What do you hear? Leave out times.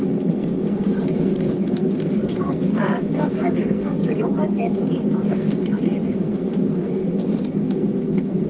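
Airliner cabin noise while taxiing after landing: a steady low drone from the jet engines and cabin air system, with a constant hum in it. Faint voices are heard over it.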